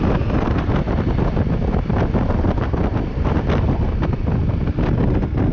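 Heavy wind buffeting on the microphone of a riding motorcycle, with the bike's engine running underneath as it picks up speed.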